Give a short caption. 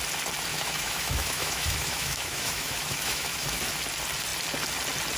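Canned tuna, onion and tomato frying in oil in a nonstick pan: a steady sizzle.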